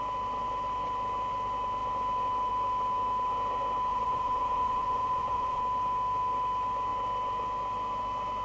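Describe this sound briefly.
A steady, pure test tone from the receiver audio of a Domico Convoy FM CB radio under sensitivity (SINAD) testing: the demodulated tone of a modulated test signal.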